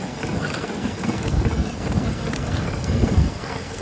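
Wheels of a pet stroller rolling over an asphalt path: a steady low rumble that swells louder twice.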